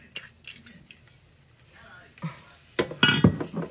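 Kitchen clatter of utensils and cookware: a few light clicks at the start, then a loud run of clinking and knocking from about three seconds in.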